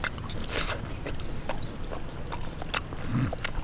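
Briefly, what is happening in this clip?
Rural outdoor ambience: a steady high insect drone and repeated short bird chirps, with scattered sharp clicks and knocks throughout.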